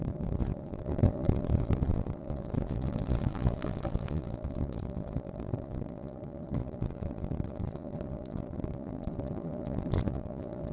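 Steady low rumbling noise with a faint steady hum and scattered clicks, picked up by a cheap Proscan HD 720P action camera's built-in microphone while the camera is handheld outdoors.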